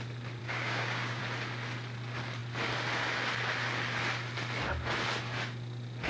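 Plastic packaging crinkling and rustling in irregular spells as a pair of shorts is pulled out of it.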